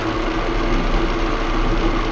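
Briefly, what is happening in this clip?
Metal lathe running steadily with a brass workpiece spinning in the three-jaw chuck during a light finishing cut: a constant motor-and-gear whine with a low hum.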